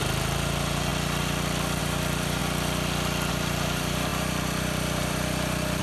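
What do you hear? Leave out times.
Small gasoline engine of a McLane walk-behind edger pull-started, catching after a couple of pulls and settling into steady running with the blade spindle, fitted with new greased bearings, turning.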